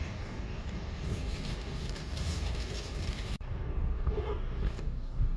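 Outdoor background noise with a steady low rumble, broken by a sudden brief dropout about three and a half seconds in and a sharp click about a second later.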